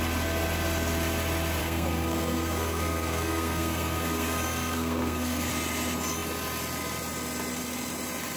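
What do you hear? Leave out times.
Bandsaw running and cutting thin wood pieces: a steady motor hum with the sound of the blade in the wood.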